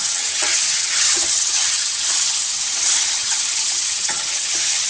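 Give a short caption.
Poha (soaked flattened rice) with vegetables being stirred and tossed with a wooden spatula in a non-stick kadai over a low gas flame: a steady frying sizzle with irregular scrapes and taps of the spatula against the pan.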